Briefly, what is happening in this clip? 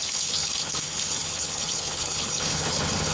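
Minced meat and diced onions sizzling in oil in a nonstick frying pan while being stirred with a wooden spatula, a steady frying hiss over a low hum.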